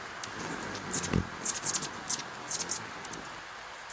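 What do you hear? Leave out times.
Hummingbirds at a feeder giving short, very high chip calls over steady rain patter.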